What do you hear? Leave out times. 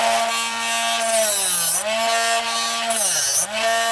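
Drill Doctor 500X drill bit sharpener switched on and grinding a drill bit as it is turned in the sharpening port.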